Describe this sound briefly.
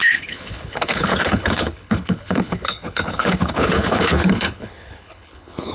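Old rusty iron hand tools clinking and clanking against each other as they are rummaged through and lifted out of a plastic crate: a busy run of sharp metal knocks and rattles.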